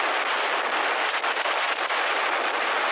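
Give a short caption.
Wind rushing and buffeting over a helmet-mounted camera's microphone on a moving motorcycle, loud enough to bury the engine.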